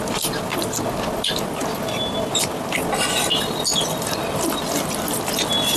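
Curry poured from a bowl onto a plate of rice, then worked into the rice by hand: soft wet squishing and small clicks, with sharper taps about half a second and a second in.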